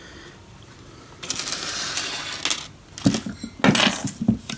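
Small metal RC parts (pins, washers and bearings) clinking as a hand picks through them and sets them down on the desk: a soft rustle first, then a few sharp clinks, the loudest about three and a half seconds in, ringing briefly.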